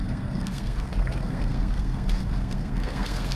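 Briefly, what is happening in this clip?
Water rushing steadily past rocks in a stream swollen by heavy rain, a constant noise with a low rumble.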